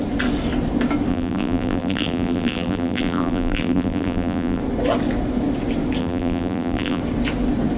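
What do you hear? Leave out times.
Two people eating rice by hand: chewing and mouth sounds with scattered small, irregular clicks and smacks. A steady low hum runs underneath.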